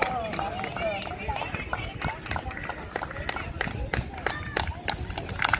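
Irregular hand claps from a group of youth footballers, mixed with their overlapping chatter and calls.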